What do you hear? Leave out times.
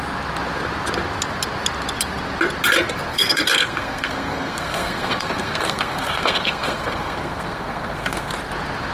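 Metal clicks, clinks and knocks of camping-stove and camp-table parts being handled and fitted together.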